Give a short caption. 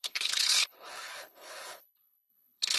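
Small neodymium magnet balls rattling and clicking as strips and sheets of them are peeled off a mat and snapped back into place.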